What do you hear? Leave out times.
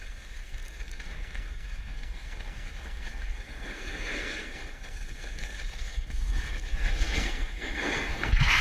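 Wind buffeting an action camera's microphone over the hiss and scrape of edges carving packed snow on a fast descent, swelling and fading with the turns.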